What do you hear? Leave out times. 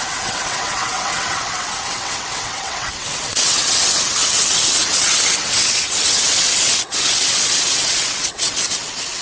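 Woodturning workshop machinery heard in three abrupt sections. First a machine runs with a low rumble and a steady whine.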